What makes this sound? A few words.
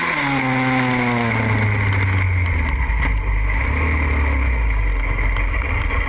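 dirt bike engine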